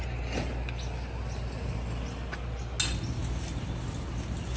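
Steady low hum of a running engine, with a few light clinks and one sharp click about three seconds in.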